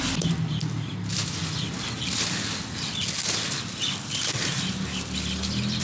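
Hands squeezing and crumbling a gritty sand-and-cement mix in a plastic tub, with powdery grains pouring and rustling in swishes about once a second. Two sharp clicks come about half a second in.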